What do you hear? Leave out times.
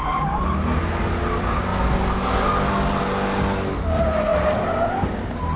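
Car engine revving up and down while the tyres squeal in long wavering howls through drifts, heard from inside the cabin.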